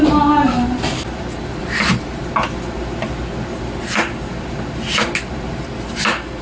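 Kitchen knife cutting through raw potatoes on a wooden chopping board: about six sharp, irregularly spaced knocks as the blade hits the board, the loudest about three and a half seconds in.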